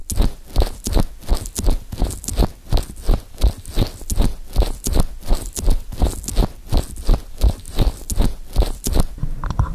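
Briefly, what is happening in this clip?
Close-miked ASMR trigger sounds.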